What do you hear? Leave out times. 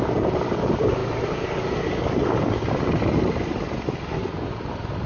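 Road traffic.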